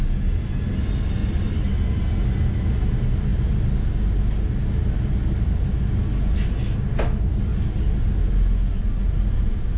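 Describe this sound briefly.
Steady low engine and road rumble of a RapidKL city bus on the move, with a few sharp rattling clicks.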